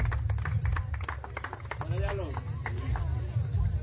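Voices of an onlooking crowd, with many short sharp claps or clicks in the first half and a steady low rumble underneath.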